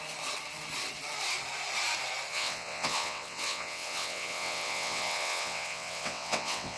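Battery-operated Dozo the Steaming Clown tin toy running: its small electric motor and gears whir with light clicking and rattling as the clown sweeps its broom, the hum rising and falling in a repeating cycle with each sweep.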